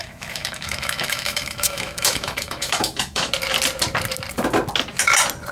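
Capsules rattling and clicking in a plastic supplement bottle as it is tipped up and shaken, a quick, irregular clatter that grows louder, with the loudest strokes near the end.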